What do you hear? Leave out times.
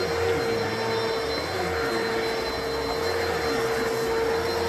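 Upright vacuum cleaner running on carpet with a steady motor whine, its brushroll making a crunching noise as the head is pushed back and forth.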